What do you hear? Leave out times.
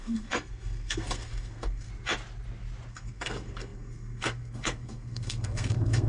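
Sharp, scattered clicks and taps of a knife working small hard white lumps and the pieces knocking into small cups.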